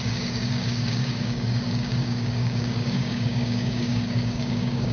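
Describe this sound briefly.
Butter melting and sizzling in a hot cast iron skillet as tongs push it around, over a steady low hum.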